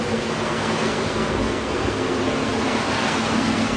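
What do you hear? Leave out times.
Steady drone of a motor yacht's twin Chrysler V8 marine engines running underway, a low even hum under a constant rushing noise.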